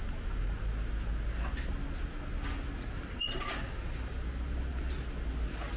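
Outdoor street ambience: a steady low rumble, with scattered light clicks and one sharper click with a brief ring about halfway through.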